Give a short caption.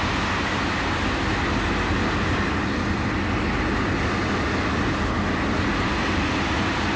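A boat's engine running steadily underway: a constant drone with a few steady hum tones and a rushing wash of wind and water over it.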